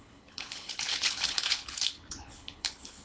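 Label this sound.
plastic bag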